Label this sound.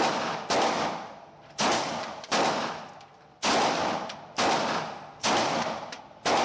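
pistol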